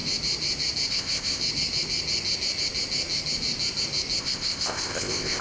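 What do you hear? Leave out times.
Insects chirping in the surrounding vegetation: a steady, high, fast-pulsing trill that does not let up.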